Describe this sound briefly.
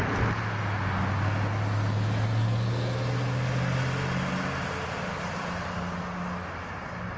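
Road traffic passing close by: cars going past one after another, their engine hum and tyre noise swelling and fading over a steady roar. The sound changes abruptly a few times where the footage is cut.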